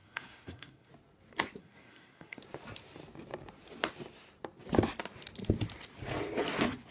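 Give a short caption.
Cardboard carton being handled while a heavy plastic monster box of silver coins is worked loose and lifted out: cardboard rustling and scraping with scattered clicks and knocks.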